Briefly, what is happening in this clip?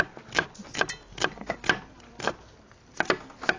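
Kitchen knives chopping red onions on a round wooden chopping board.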